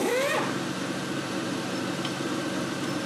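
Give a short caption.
Chevrolet 3.5-litre 3500 V6 engine idling steadily with the hood open.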